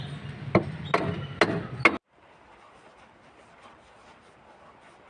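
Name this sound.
clicks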